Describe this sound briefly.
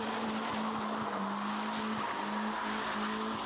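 Car engine held at high revs while its tyres spin and squeal, as in a burnout or drift; loud and continuous.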